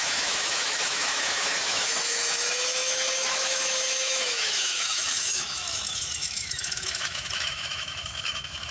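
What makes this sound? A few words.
angle grinder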